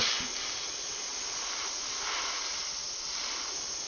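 Airbrush hissing as it sprays a light coat of clear over a model's paint, with stronger spray passes right at the start and again about two seconds in.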